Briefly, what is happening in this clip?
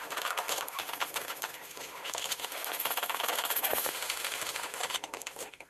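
Toothbrush scrubbing brass binocular parts in a tub of cleaning liquid.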